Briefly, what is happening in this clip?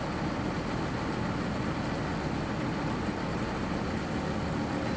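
Rear-mounted Cummins ISC inline-six diesel engine of a 1999 Nova Bus RTS, heard from the back seat of the bus, running with a steady low rumble.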